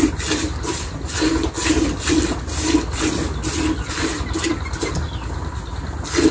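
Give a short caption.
A cow being milked by hand.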